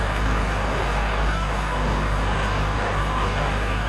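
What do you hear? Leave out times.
Kubota L4701 tractor's four-cylinder diesel engine running steadily while dragging a large oak log on a chain.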